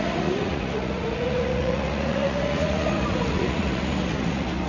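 Scania L94UB bus's diesel engine and driveline heard from inside the saloon, a steady low drone under a whine that rises in pitch as the bus accelerates and drops away a little after three seconds in.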